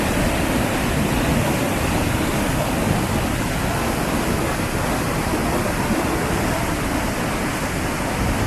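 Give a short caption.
A mountain waterfall rushing.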